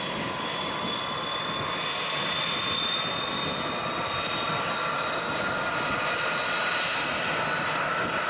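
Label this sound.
jet engine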